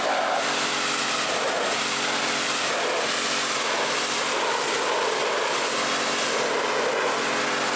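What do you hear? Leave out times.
Pressure washer running steadily with its water jet hissing against the van's bodywork.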